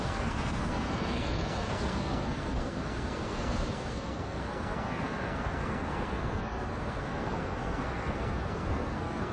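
Water pouring over a small lake spillway into a pool, a steady rushing, with wind buffeting the microphone.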